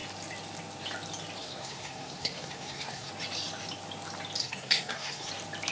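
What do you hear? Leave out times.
Cats eating wet food from a ceramic bowl: soft, irregular wet clicks of chewing and licking.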